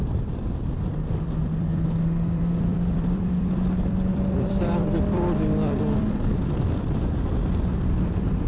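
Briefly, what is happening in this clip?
BMW S1000XR's inline-four engine running at a steady cruise under heavy wind and road noise. Its note climbs slightly.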